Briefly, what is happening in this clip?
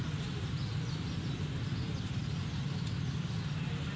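Steady low background rumble with a faint hiss above it, unbroken throughout.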